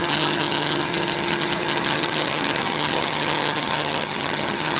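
Long-tail boat's engine running steadily at cruising speed, a constant low drone over a rushing hiss.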